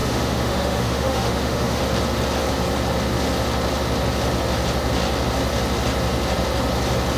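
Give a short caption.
A steady low droning hum with an even hiss and a couple of faint steady tones, unchanging throughout.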